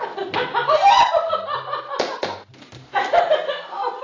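A woman laughing loudly in delighted surprise, in two long bouts with a short break about two and a half seconds in.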